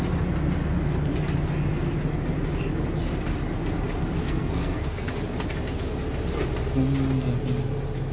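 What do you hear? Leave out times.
A DR2800 diesel multiple unit's underfloor diesel engines idling while the train stands, heard as a steady low drone inside the passenger car. The drone's pitch shifts slightly a couple of times.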